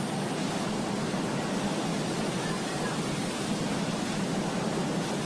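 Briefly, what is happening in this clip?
Steady factory noise of a running juice bottling line, with its conveyor and handle-applying machine going: a dense, even hiss with a low hum underneath and no distinct knocks or clunks.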